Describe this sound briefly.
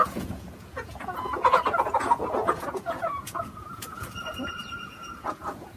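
A flock of country chickens, hens and roosters, clucking throughout, with a few longer drawn-out calls.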